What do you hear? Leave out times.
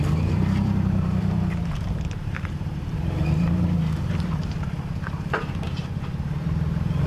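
Ford Bronco engine revving up and down as it crawls over rocks.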